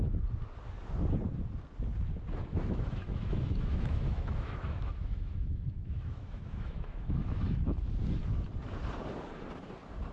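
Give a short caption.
Wind buffeting the camera microphone at skiing speed.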